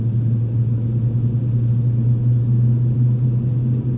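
Steady low drone inside the cabin of an Airbus A321 on the ground during startup, a constant hum with no change in pitch.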